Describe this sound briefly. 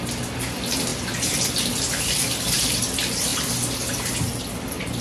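Kitchen tap running into a stainless-steel sink as a cloth kitchen towel is wetted and squeezed under the stream, with splashing and dripping.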